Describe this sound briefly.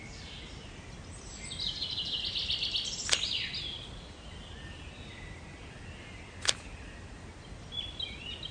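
Birds singing and chirping over a low background hiss.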